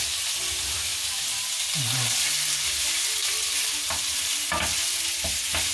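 Diced pork belly sizzling in hot oil in a frying pan as it goes in with the onion, a steady hiss with a few sharp knocks near the end.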